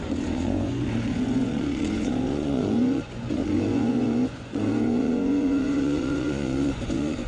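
Dirt bike engine running under changing throttle, its pitch rising and falling, with two brief throttle cuts about three and a half and four and a half seconds in before it revs up again.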